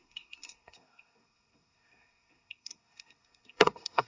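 Handling noise from a camera lying lens-down: a few small taps and clicks, a near-silent stretch with faint ticks, then a cluster of louder knocks and rustles about three and a half seconds in as it is picked up and moved.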